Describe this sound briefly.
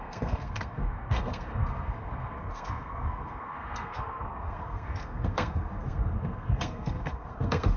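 A horse's hooves knocking on a horse box's loading ramp and floor as it is loaded: scattered single knocks.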